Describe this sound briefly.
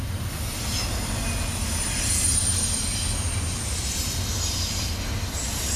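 Double-stack intermodal container freight train rolling past close by: a steady rumble of wheels on rail, with high-pitched wheel squeal that comes and goes.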